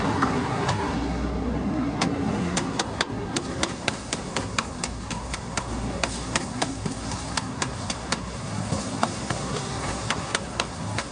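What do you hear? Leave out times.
Takoyaki sizzling in a takoyaki pan.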